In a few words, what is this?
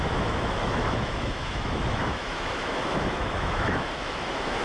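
river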